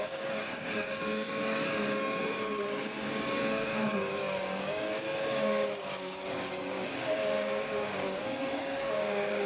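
Bagless upright vacuum cleaner running steadily over carpet, its motor whine wavering slightly in pitch, as it sucks up scattered crunchy debris.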